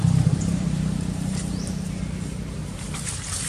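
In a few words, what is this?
vehicle engine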